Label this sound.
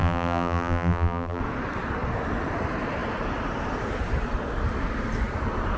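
outdoor ambience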